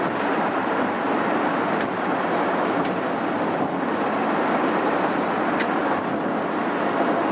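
Steady road noise inside a car cruising on the interstate at about 65 mph: tyres on the pavement, wind and engine blending into an even rush.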